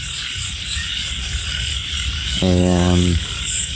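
Night chorus of frogs and insects: a steady high-pitched chorus with rapid pulsing trills.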